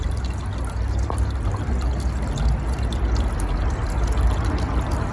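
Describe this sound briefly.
Water pouring and trickling steadily from a pipe outlet into a fish pond.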